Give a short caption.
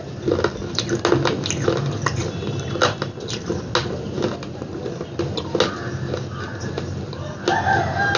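Hard crunching and chewing of broken baked-clay (terracotta) pot pieces, a string of sharp irregular crunches.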